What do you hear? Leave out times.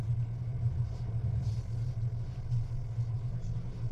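Interior running noise of a Merseyrail Class 777 electric train in motion: a steady low rumble, with a few faint clicks.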